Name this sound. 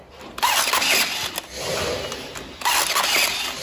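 rebar tying tool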